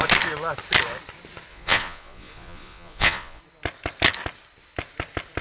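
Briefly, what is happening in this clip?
Paintball markers firing.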